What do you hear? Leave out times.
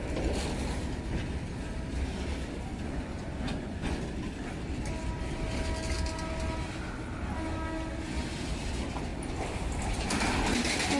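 BTPN tank wagons of a freight train rolling past close by, a steady rumble of wheels on rails.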